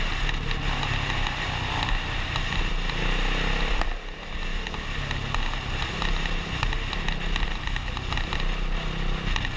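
Dirt bike engine running under throttle while riding on the road; the engine eases off briefly about four seconds in, then picks up again.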